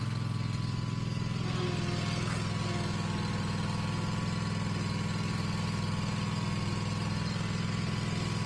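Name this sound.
lawn mower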